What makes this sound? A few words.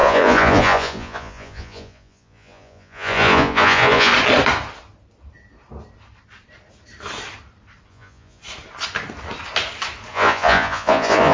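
dog scratching cardboard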